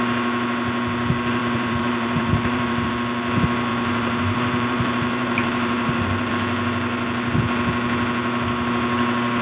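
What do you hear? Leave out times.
A steady electrical hum, with a few faint scattered clicks and crunches of people eating fried food by hand.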